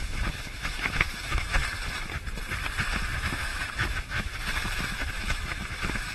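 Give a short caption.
Skis sliding and scraping over packed snow on a run-out track, faint, with a steady rumble of wind on the body-mounted camera's microphone.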